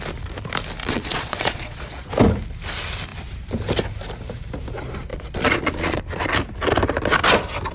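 A cardboard booster box and its plastic wrapping being handled and pulled open by hand: crinkling, tearing and scraping, with one sharp snap about two seconds in.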